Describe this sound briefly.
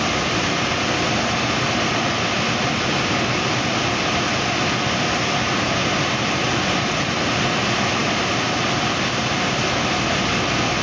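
Compressor-driven borehole drilling rig at work: a loud, steady rush of compressed air and engine noise as air blows dust up out of the hole.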